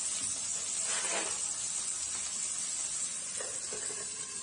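Sliced potatoes frying in hot mustard oil in a kadai, a steady high sizzle throughout. A short scrape comes about a second in, and light metal knocks near the end as the pan is covered with a steel lid.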